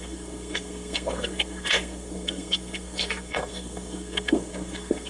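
Scattered faint clicks and taps at an irregular pace, the sharpest about two seconds in, over a steady low hum.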